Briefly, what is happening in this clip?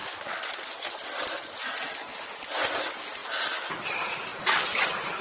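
A person crawling through a tight cave squeeze: gritty scraping and shuffling of clothing and a willow pack basket over rock and gravel.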